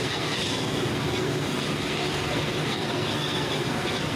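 Steady outdoor background noise, a low rumble and hiss, with faint short high-pitched chirps scattered through it.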